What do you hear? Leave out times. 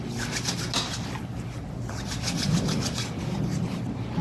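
Hands rubbing together softly.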